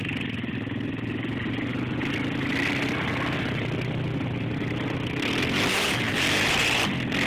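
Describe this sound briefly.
Quad bike (ATV) engine revving as it rides, its note repeatedly rising and falling as it accelerates and slows.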